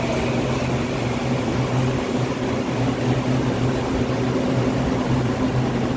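Taiwan Railways EMU800 electric commuter train moving slowly along the platform: a steady low hum from its traction equipment over the even rumble of the wheels.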